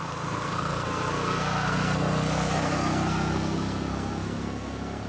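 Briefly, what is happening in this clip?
A motor vehicle approaching and passing on the road.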